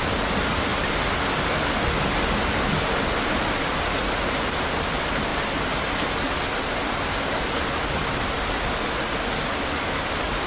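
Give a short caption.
Steady rain falling on hard surfaces.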